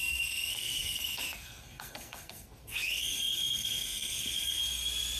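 Small electric motor of a balsa RC model plane whining steadily as it spins the propeller during ground taxiing. The whine stops just before one and a half seconds in, a few sharp ticks follow, and about two and a half seconds in it spins up again and holds at a slightly higher pitch.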